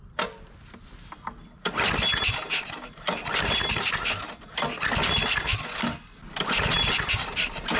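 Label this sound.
lawn mower engine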